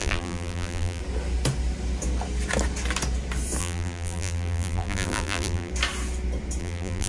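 Tarot cards being drawn from a deck and laid down on a tabletop: faint scattered clicks and taps, with a few brief sliding swishes.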